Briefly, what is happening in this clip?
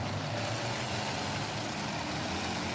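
Several demolition-derby pickup trucks' engines running loudly, repeatedly revving up and falling back in pitch.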